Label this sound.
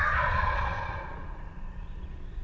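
wild turkey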